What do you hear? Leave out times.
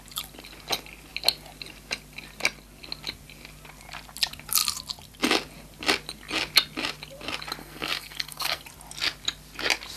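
Close-miked eating: bites into a toasted flour-tortilla chicken fajita wrap and a pickled cucumber, with irregular crunching and chewing clicks. A steady low hum runs underneath.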